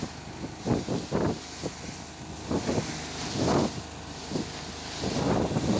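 Wind buffeting the microphone in uneven gusts aboard a small open fishing boat, with water sloshing against the hull.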